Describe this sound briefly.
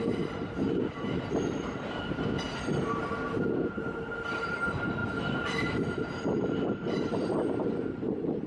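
New York City subway train running on the tracks, its wheels squealing in high-pitched tones that come and go over a steady rumble and whine from the cars.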